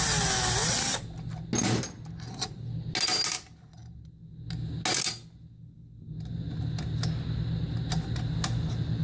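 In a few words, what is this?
cordless drill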